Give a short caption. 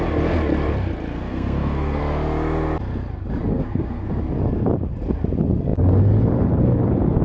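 A 125cc Honda-clone pit bike's horizontal single-cylinder engine being cranked while flooded from standing nose-up on the stand.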